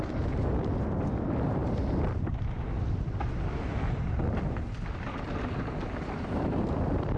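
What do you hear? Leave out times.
Heavy wind buffeting on an action camera's microphone during a fast descent on a Specialized Turbo Levo e-mountain bike, with the tyres and bike rattling and knocking over the rough trail. The noise is loud and continuous, easing briefly a few times.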